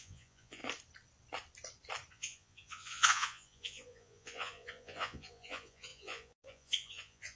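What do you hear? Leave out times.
Biting into corn on the cob and chewing the kernels.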